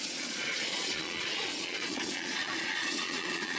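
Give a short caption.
Garden hose spray nozzle spraying a steady stream of water up into soffit vents and against siding, hissing and splashing as it rinses dissolved grime out of the vents.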